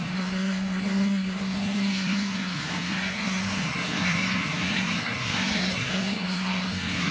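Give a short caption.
Lifted mud truck's engine held at high revs in a loud, steady drone as the truck drives through deep mud.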